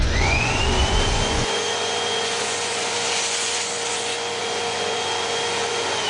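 Vacuum cleaner switched on, its motor whine rising quickly to a steady high pitch as the nozzle sucks up sawdust. It runs for about six seconds, then is switched off and winds down with a falling whine near the end.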